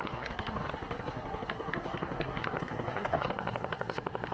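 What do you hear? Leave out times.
Military helicopter's rotor blades beating in a fast, steady chop.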